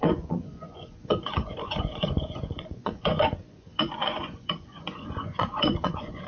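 A spoon clinking and scraping against a bowl in irregular knocks as activator is stirred into a glue and shaving-cream slime mix. The loudest knock comes about three-quarters of half a second in.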